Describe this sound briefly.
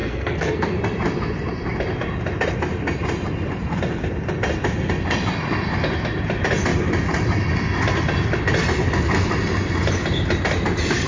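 A train's railroad cars rolling past, wheels clicking steadily over the rail joints with a continuous rumble.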